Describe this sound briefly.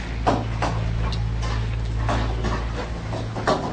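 Metal kebab skewers clinking as a bunch of them is carried.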